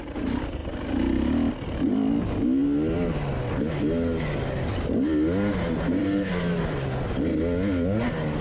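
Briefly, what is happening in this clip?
GASGAS EC 300 TPI two-stroke enduro motorcycle engine revving up and down over and over as the rider works the throttle on a dirt trail, with clatter from the bike over rough ground.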